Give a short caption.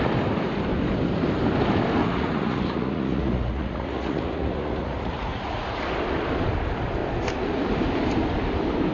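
Wind buffeting the microphone over waves washing and surging, as a steady rush that swells several times.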